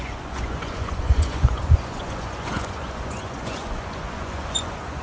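Footsteps crunching on dry grass and brush, with a few soft thumps about one and a half to two seconds in, over a steady low rumble of wind buffeting the microphone.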